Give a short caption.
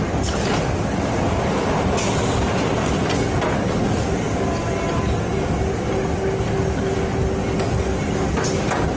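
Hardboard production line machinery running: a steady mechanical din with a faint hum, broken by frequent irregular sharp clicks and knocks.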